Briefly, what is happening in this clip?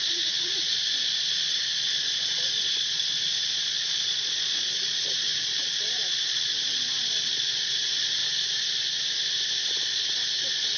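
Steady high-pitched droning of insects, an even buzz with no breaks. Faint, short wavering calls come and go beneath it a few times.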